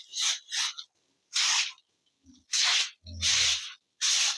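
A broom or squeegee pushing water across a wet concrete pen floor in short, regular swishing strokes, about one a second.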